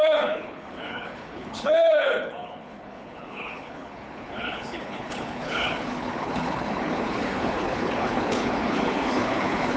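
A gate guard's ceremonial commands: two long, drawn-out shouts, one at the start and one about one and a half seconds in. After them, steady city traffic noise that slowly grows a little louder.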